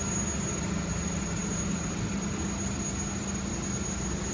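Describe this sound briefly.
Lycoming T53 gas turbine running steadily with a high, even whine over a low hum.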